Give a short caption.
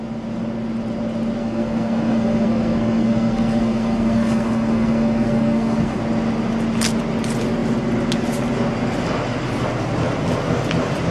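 Street traffic: a vehicle engine humming steadily.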